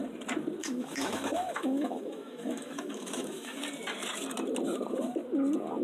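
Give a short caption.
Several homing pigeons cooing at once in overlapping, looping low calls, with scattered sharp clicks and taps among them.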